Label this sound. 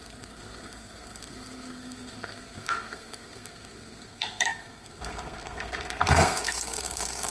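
frying egg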